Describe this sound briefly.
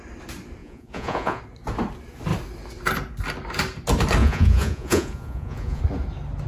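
A door being handled and opened.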